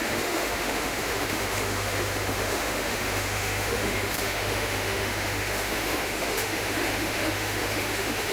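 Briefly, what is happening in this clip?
Shallow river flowing: a steady rushing of water, with a low hum that comes and goes.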